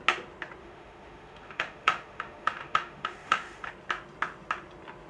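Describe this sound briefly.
A kitchen utensil clicking and tapping lightly against a container as syrup is added to the soy-sauce marinade. The taps come irregularly.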